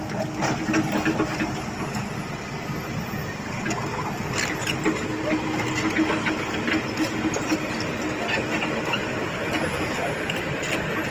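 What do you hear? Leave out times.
Diesel engines of a Komatsu PC78US mini excavator and an Isuzu NMR 71 dump truck running.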